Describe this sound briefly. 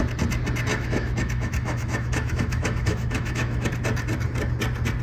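A coin scratching the latex coating off a lottery scratch-off ticket in rapid back-and-forth strokes.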